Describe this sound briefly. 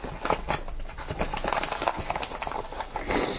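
Crinkling and rustling of a yellow paper mailer envelope as it is opened and a hand reaches inside.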